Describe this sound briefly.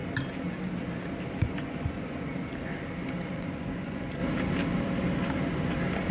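Metal fork clinking and scraping against a plate as salad is picked up, with about seven sharp clinks spread through, and chewing in between.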